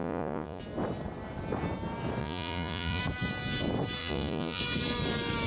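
Radio-controlled Bobcat model jet flying past. Its engine whine comes up out of a rushing noise about one and a half seconds in and slides steadily down in pitch as it goes by.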